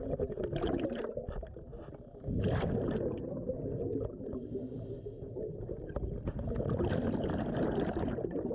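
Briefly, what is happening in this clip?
Scuba divers' breathing heard underwater.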